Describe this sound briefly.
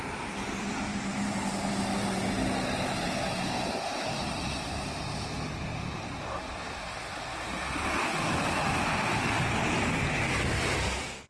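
Dump trucks and other traffic passing on a wet road.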